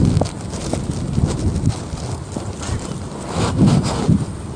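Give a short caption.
Wind rumbling and gusting on the microphone in an open field.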